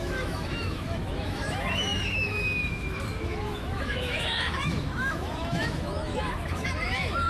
Praça da Jaqueira - Jaqueira, Recife - PE, Brasil - Playground